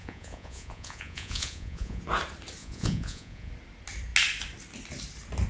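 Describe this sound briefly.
A sheet of origami paper being folded and creased by hand: faint, irregular crackles and rustles of the paper, with a few sharper snaps as creases are pressed.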